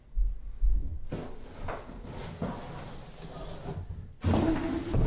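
Artificial Christmas tree section being handled in and out of its cardboard box: stiff plastic branches rustling and scraping against cardboard. There are dull thumps about half a second and half a second in, and a louder rustle with a thud near the end.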